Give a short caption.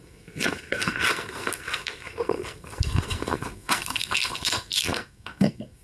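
A small cardboard medicine carton being handled and opened, with its folded paper leaflet: irregular rustling, crinkling and scraping of cardboard and paper, broken by short sharp clicks and taps.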